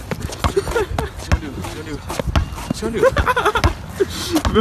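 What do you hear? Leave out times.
Basketball dribbled on asphalt: sharp bounces at uneven intervals, with voices calling out between them.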